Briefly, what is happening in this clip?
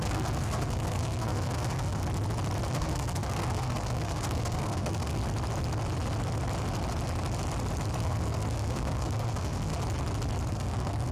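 Several vintage hot-bulb tractors, Lanz Bulldog single-cylinder two-stroke engines, running hard together under heavy load as they pull laden trailers. A loud, steady, low engine sound that does not let up.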